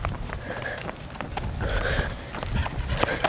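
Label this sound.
footsteps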